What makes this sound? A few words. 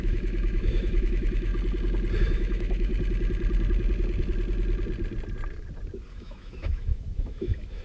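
outboard motor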